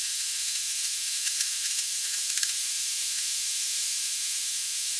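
Steady hiss of a fast-flowing river, with a few faint light ticks.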